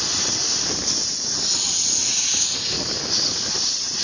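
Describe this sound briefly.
Abt rack steam locomotive venting steam with a loud, steady hiss.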